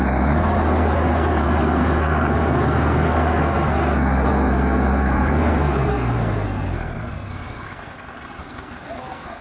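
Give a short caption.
Mahindra tractor's diesel engine running hard under load while hauling a loaded trolley through soft, rutted soil.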